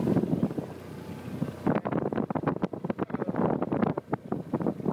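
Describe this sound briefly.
Motor vehicle running steadily, heard from on board.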